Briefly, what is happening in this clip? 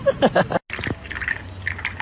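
A dog lapping liquid from a mug held up to it, a fast, irregular run of wet licks and clicks.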